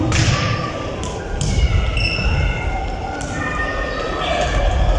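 A futsal ball being kicked and thudding a few times, each hit echoing in a large sports hall with a wooden floor, with players shouting during play.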